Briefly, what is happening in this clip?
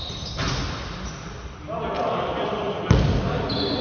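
A basketball bouncing and being dribbled on a hardwood gym floor, with many sharp thuds and sneakers squeaking in short, high-pitched chirps. Players call out and shout to each other, and it all echoes in the big hall.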